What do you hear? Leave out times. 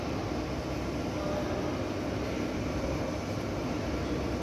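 Steady industrial hum and rumble of machinery in a factory hall, running at an even level without sudden knocks.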